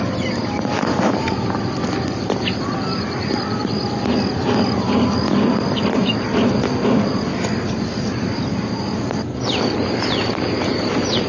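Lake water lapping and splashing lightly at the surface around people wading chest-deep, with many scattered small clicks and splashes. A steady high-pitched insect buzz runs underneath, and a few short falling chirps come near the end.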